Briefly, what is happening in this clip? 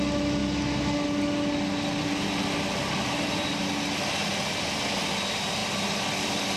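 Claas Jaguar 980 self-propelled forage harvester chopping maize under load: a steady heavy engine drone with the rushing of the chopper and of the chopped crop blown through the spout, together with the Fendt 820 Vario tractor running alongside with the dumper.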